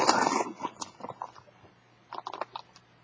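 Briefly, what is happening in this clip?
Latex balloons handled and rummaged in a cardboard box.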